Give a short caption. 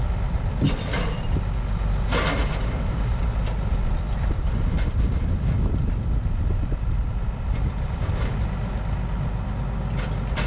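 Tractor diesel engine, likely the Zetor 7245, running steadily throughout, with a few sharp knocks or clanks over it at irregular moments.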